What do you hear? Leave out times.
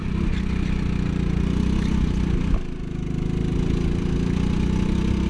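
Go-kart engine heard from the driver's seat.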